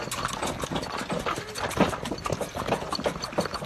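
Horse's hooves clip-clopping on the road as it pulls a cart, an uneven string of sharp knocks several times a second.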